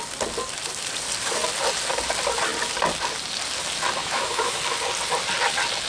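Liquid sizzling and bubbling in a hot nonstick frying pan while a metal spatula stirs and scrapes a lump of paste through it, with a sharp clack of the spatula on the pan about two and a half seconds in.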